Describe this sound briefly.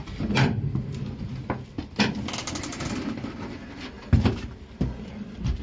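A series of irregular knocks and clunks, about half a dozen, over a faint low rumble.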